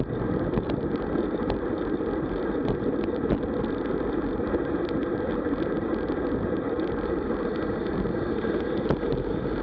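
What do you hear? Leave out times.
Steady rush of wind over the microphone of a camera on a road bike moving at about 45 km/h, mixed with tyre noise on asphalt.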